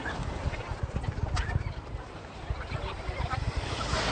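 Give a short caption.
Outdoor ambience beside a seafront road: traffic going by with a steady low rumble, and scattered faint sounds that may be people's voices or bird calls in the distance.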